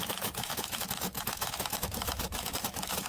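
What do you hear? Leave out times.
Fast typing on a 1925 Remington Model 2 portable typewriter: its typebars clack against the platen in quick continuous runs, broken by a few short pauses.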